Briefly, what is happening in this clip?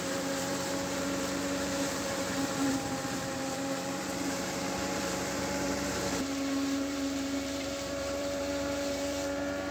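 Ursus C-360 tractor's diesel engine working steadily under load while it drives a Taarup 101 single-row forage harvester chopping maize into silage: a loud, even drone with a strong steady pitch.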